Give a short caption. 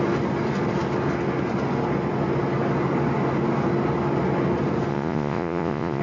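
Semi-truck cruising at highway speed, heard inside the cab: a steady diesel engine drone with a constant hum, mixed with tyre and road noise.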